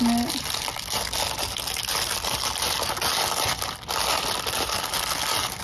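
Thin clear plastic packaging bag crinkling and crackling as it is handled and pulled off a plastic binder, with a few sharper crackles, the loudest about five and a half seconds in.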